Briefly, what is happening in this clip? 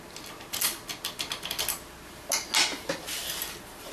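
A key going into a brass Vachette 7000 half euro cylinder, worked in the lock and drawn out again: a run of small metallic clicks and scrapes as it rides over the pin tumblers.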